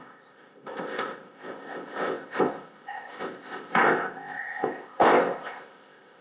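Knocks and scrapes of the Rotax 582 engine and its mount hardware being shifted and worked into place by hand: a run of short scraping knocks, with two loud knocks a little over a second apart past the middle.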